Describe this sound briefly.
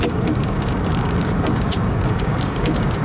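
Hailstones hitting a moving car in irregular sharp clicks, over the steady low rumble of the car's engine and tyres heard inside the cabin.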